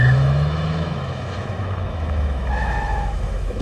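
Mini Countryman car driving in and pulling to a stop, its engine note falling as it slows. Two short high squeals sound over it, one at the very start and one near the end.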